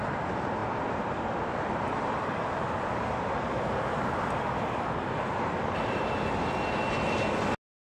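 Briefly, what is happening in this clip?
Twin-engine business jet on final approach, its rear-mounted turbofans making a steady rushing noise.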